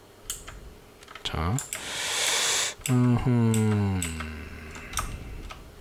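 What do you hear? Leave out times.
Scattered computer keyboard and mouse clicks.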